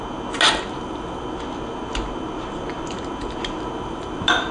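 A metal spoon clinks against a ceramic bowl twice, about half a second in and again near the end, with a few faint ticks between as filling is spooned into the bowl.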